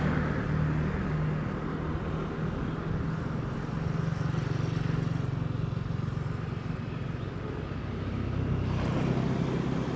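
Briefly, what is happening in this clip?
Distant jet engines of a Boeing 777F freighter taxiing at low thrust, a steady hum, mixed with road traffic.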